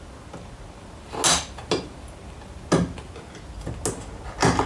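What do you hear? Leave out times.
Irregular clicks and light knocks of a tool working the plastic interior trim of an Opel Vectra B door, prying a light out of the door panel.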